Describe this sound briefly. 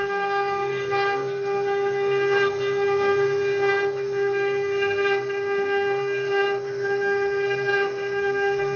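Multi-head CNC wood router running, its spindles giving a steady whine as the bits carve relief scrollwork into wooden panels, with a rougher cutting noise underneath.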